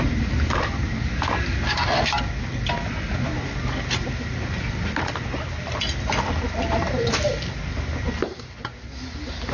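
Dishes washed by hand in buckets and a basin: a glass and metal pans clink and knock against the containers between sponge scrubbing and splashing water, with one sharper knock about eight and a half seconds in.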